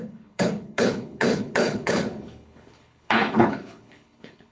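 Club hammer tapping a steel screw extractor into a broken bolt sheared in an aluminium housing: six quick metallic blows, then two more after a short pause.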